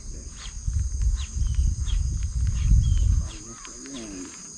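Insects droning steadily at a high pitch, with scattered short chirps, over a low rumble that drops away about three and a half seconds in.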